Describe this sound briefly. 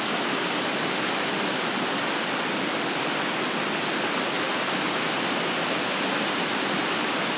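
Waterfall and rapids: white water pouring over rock ledges, a steady rushing hiss.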